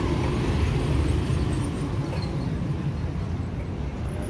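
Steady low rumble of street background noise, like traffic.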